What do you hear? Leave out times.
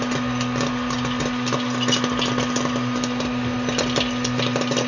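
Hot-air popcorn maker running: a steady, loud motor hum and rush of air, with kernels popping and rattling against the plastic lid.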